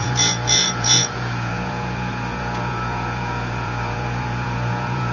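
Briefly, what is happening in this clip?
Oregon electric saw-chain grinder's motor running with a steady hum.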